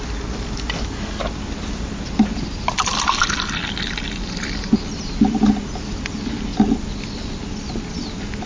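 Hot drip coffee poured from a mug into a paper cup: a short splashing pour about two and a half seconds in. Scattered light clicks and knocks, from cups being handled, fall around it.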